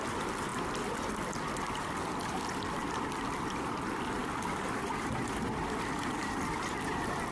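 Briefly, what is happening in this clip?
Steady rush of water flowing over rock in a shallow stream.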